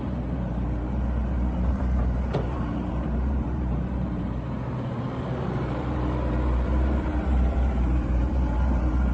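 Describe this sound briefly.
Komatsu PC78US-6 compact excavator's diesel engine running with a steady low drone, its note shifting as the boom and arm are worked.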